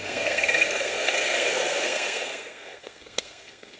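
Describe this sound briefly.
Snow hissing and scraping under a rider's edges on soft snow, with wind rushing over the microphone.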